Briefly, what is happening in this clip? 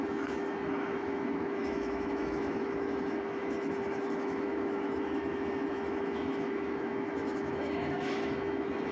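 Pencil scratching on paper, over a steady low electrical hum.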